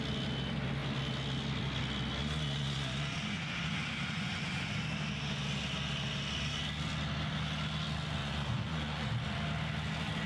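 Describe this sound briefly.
Diesel engines of a tracked bulldozer and a smooth-drum roller running steadily as they work the dirt.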